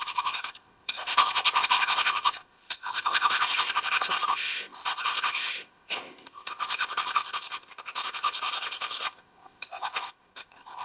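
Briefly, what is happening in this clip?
Flat hand file rasping across a forged metal spear, in runs of quick strokes broken by short pauses.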